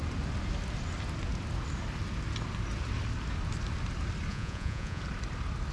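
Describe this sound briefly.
Wind buffeting the microphone outdoors: a steady, uneven low rumble with a faint hiss of open-air background noise above it.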